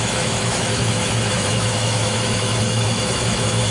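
Selective soldering machine running, with its solder nozzle working under the board: a steady low hum with a constant hiss over it.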